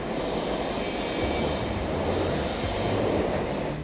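Handheld gas blowtorch burning with a steady hiss while it heats the ends of hot glue sticks; the sound drops away about four seconds in.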